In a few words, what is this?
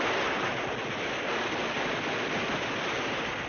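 machine gun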